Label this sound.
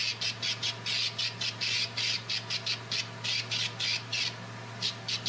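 powder coat gun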